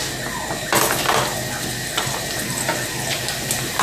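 Chopped garlic beginning to fry in olive oil in a frying pan: sparse small pops and ticks, with a few sharper crackles about a second in and one near the end.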